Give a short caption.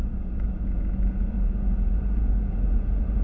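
Ford Focus RS Mk3's turbocharged 2.3-litre four-cylinder engine heard from inside the cabin under hard track driving, over heavy road and wind rumble.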